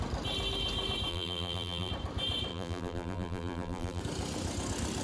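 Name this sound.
motorcycle engine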